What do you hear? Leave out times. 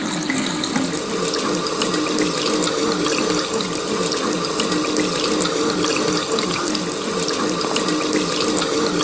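Water running steadily from a bathroom tap into a sink, with hands being washed under the stream.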